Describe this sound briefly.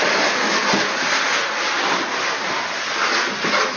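Plastic wastebasket being pushed across a hardwood floor, a steady scraping slide with a few light knocks.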